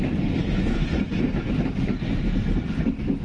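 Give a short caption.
Pakistan Railways passenger train coaches rolling past close by on the near track. The sound is loud and steady.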